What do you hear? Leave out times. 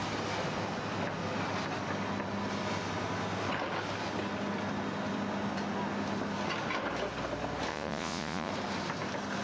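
Y81-1600 hydraulic metal baler running: a steady machine hum under dense mechanical noise, with scattered metallic clanks and knocks as compressed scrap is pushed out of the chamber as a bale.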